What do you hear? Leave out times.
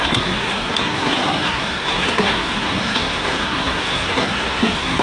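Heavy rain falling steadily: a continuous hiss with many scattered drip taps throughout.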